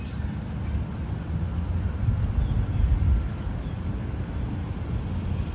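A steady low rumble, with a few faint, short, high bird chirps scattered through it.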